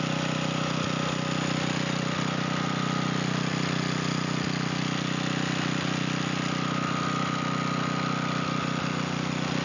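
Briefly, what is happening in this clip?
Wisconsin Robin single-cylinder air-cooled four-stroke engine running steadily at an even speed, with no surging. It has a freshly rebuilt carburettor and a new gas tank.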